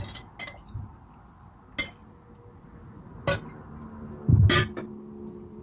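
A metal ladle and a stainless steel pot clinking and knocking against each other and against a glass baking dish while syrup is ladled out: about six separate clinks, the loudest near the end with a short metallic ring.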